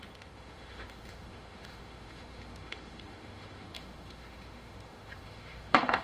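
Close-up chewing and nibbling of chicken wing meat off the bone, with small wet clicks. About six seconds in, a sharp clatter, the loudest sound, as a bone is dropped onto the metal baking sheet.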